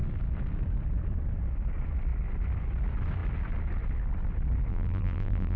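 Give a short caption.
Debris flow of mud and rocks rushing and tumbling down a channel: a loud, steady rumble.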